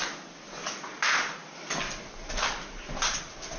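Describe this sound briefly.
Footsteps scuffing over a rough cellar floor.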